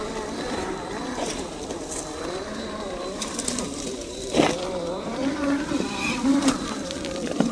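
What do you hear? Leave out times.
Electric motor and drivetrain of an RC scale rock crawler whining as it creeps over rocks, the pitch wavering up and down with the throttle.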